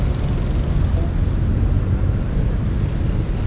Athens, square in front of Panathenaic Stadium - evening traffic
(binaural) heavy and tiresome traffic is common in Athens. the intersection in front of me was totally jammed. as soon as some space was made the drivers took off furiously, cranking up their engines and making even more noise. (sony d50 + luhd PM-01's)